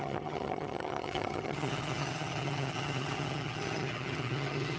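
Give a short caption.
Engine sounds.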